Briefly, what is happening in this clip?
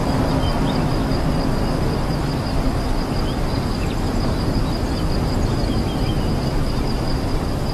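Insects trilling steadily in a high, evenly pulsing chirr over a low outdoor rumble.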